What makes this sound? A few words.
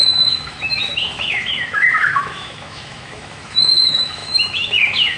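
songbird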